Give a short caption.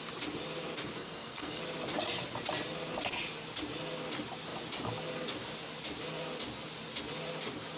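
Inkjet printer printing a page: a steady mechanical whir as the print head works across the paper.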